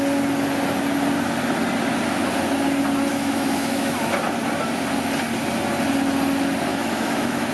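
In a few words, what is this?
excavator engine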